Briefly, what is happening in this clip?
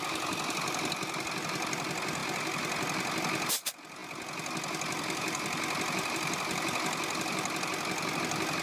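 Ford 7.3 Powerstroke V8 turbo diesel engine turning steadily during a compression test on cylinder number one, one of the two cylinders found running rough from wear.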